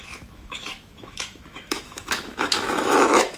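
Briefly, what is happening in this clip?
Close-miked eating of crab legs: bites into the shell and chewing, heard as a string of short sharp clicks and cracks.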